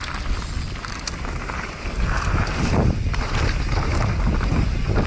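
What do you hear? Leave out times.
Wind buffeting an action camera's microphone as a mountain bike rides fast down a damp dirt trail, with tyres on the dirt and the bike knocking and rattling over bumps.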